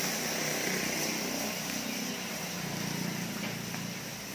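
A motor running steadily, a low hum under a hiss, a little louder for a second or so past the middle.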